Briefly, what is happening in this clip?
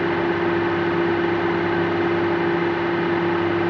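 Microwave oven running with a steady, loud hum from inside the oven cavity.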